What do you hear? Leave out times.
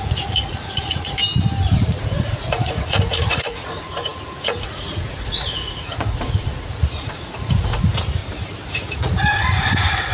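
Light metallic clicks and clinks of hand tools and small parts being handled over an open engine cylinder head.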